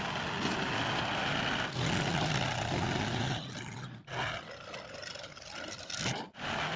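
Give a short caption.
Mahindra 475 DI tractor's diesel engine running loud, hauling a loaded trolley.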